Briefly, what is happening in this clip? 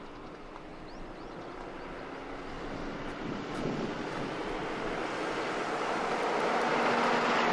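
Road traffic passing close by: three vehicles go by in turn, their tyre and engine noise rising and fading away.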